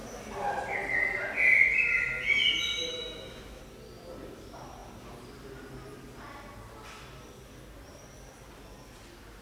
Husemannstraße, Berlin, Germany - first backyard
Backyard, day, vacuum cleaner, birds, people, children
Deutschland, 25 May